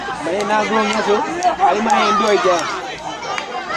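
Several voices talking and calling at once, overlapping chatter with no single clear speaker.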